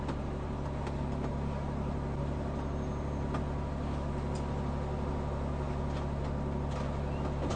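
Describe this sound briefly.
Fire engine's diesel engine and pump running steadily, heard from inside the cab as the deluge gun puts water on the burning vehicle. A few light clicks sound over it.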